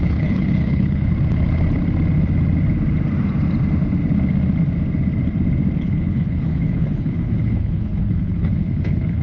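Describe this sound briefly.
Harley-Davidson Forty-Eight's air-cooled 1200 cc V-twin running while the bike is ridden in town traffic.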